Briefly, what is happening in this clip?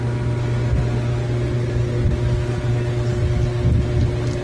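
Steady low mechanical hum, like a running motor, with a few soft low bumps scattered through it.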